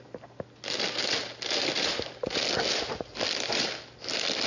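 A clear plastic bag of granola-type cereal shaken in repeated strokes: the dry flakes rattle and the plastic crinkles about five times, starting about a second in.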